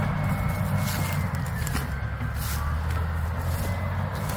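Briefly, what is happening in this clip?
A vehicle engine running steadily with a low hum, with occasional short snaps and crackles over it.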